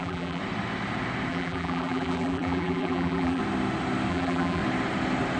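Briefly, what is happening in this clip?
Motor grader's diesel engine running steadily under load while grading a dirt road.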